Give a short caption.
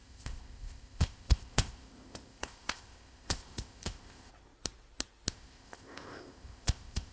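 Close-miked ASMR handling sounds.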